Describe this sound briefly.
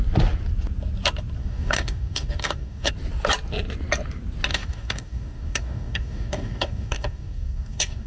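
Metal parts of a replacement blower motor and its mounting hardware being handled, with a string of light clicks and clinks.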